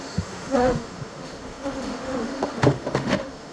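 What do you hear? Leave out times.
Honey bees buzzing steadily around an opened hive.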